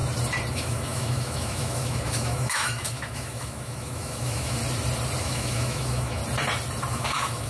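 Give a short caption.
Kitchen tap running into a sink while dishes are washed by hand, with scattered clinks of crockery over a steady low hum.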